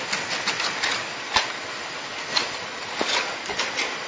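Irregular crackling ticks over a steady hiss: crepes frying in hot pans, with the foil wrapper of a block of butter crinkling as the butter is rubbed over a crepe.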